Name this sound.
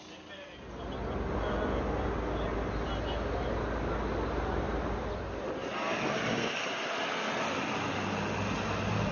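traffic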